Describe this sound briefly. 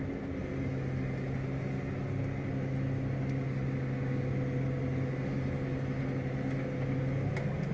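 New Holland T7.245 tractor engine running steadily under load, heard from inside the cab as an even drone. There are a few faint clicks.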